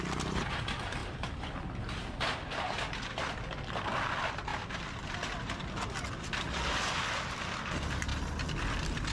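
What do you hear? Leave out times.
Crushed aluminium cans clattering and scraping on asphalt as they are gathered up by hand and pushed along with a stick: many small irregular clicks and rattles. Steady traffic rumble and voices underneath.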